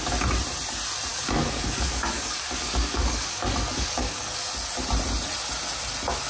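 Sliced onions and garlic sizzling in hot oil in a large metal pot while a wooden spoon stirs them, scraping and knocking against the pot now and then, with a sharper knock about one and a half seconds in.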